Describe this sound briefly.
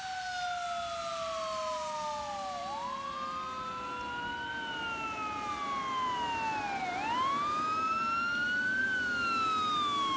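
Fire engine siren wailing, its pitch rising and falling over and over.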